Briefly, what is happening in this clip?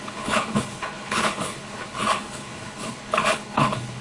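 Yeast dough being kneaded by hand in a stainless steel bowl.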